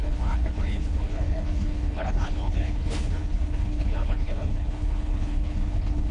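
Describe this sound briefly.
Auto-rickshaw engine running in slow city traffic, heard from inside the open cabin as a steady low rumble.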